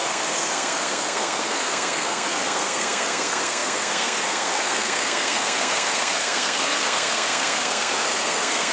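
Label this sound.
stream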